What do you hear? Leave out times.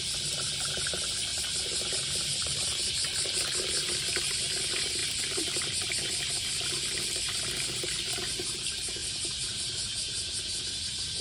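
Water pouring steadily from a spout into a basin, a continuous even hiss.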